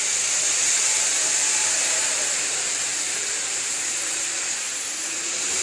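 Stuck pickup truck's engine running hard with its wheels spinning in mud: a steady rushing noise with a strong high hiss. About four and a half seconds in it dips briefly, then comes back up.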